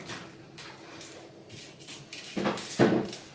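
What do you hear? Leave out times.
Kitchen food-prep clatter: a knife tapping and scraping against a plastic tub and board while small onions are peeled and cut, with irregular knocks and short rustles.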